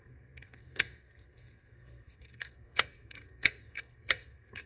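Irregular sharp clicks of 3D-printed plastic parts being worked by hand, about eight over a few seconds, as the respooler's trigger and shaft are checked for free movement after its screws were re-tightened.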